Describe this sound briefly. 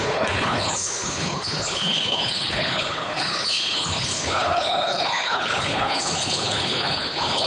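Basketball game in a large gym: the ball dribbling and bouncing on the hardwood court, mixed with untranscribed background voices of players and spectators, all echoing in the hall.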